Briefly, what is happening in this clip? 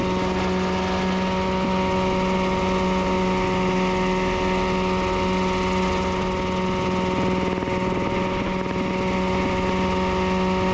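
Mirocopter SCH-2A coaxial ultralight helicopter in cruise flight, heard from the open pilot's seat: engine and rotors running steadily at one unchanging pitch.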